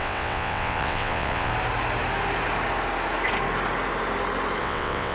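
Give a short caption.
Diesel engines of a John Deere tractor and a JCB 3DX backhoe loader running steadily.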